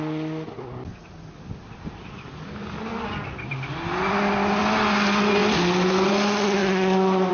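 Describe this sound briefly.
Rally cars passing one after another at stage speed on a gravel road, in four short edited passes. Each engine revs hard and steps up and down through the gears, with a hiss of tyres on gravel, growing loud and fading as the car goes by.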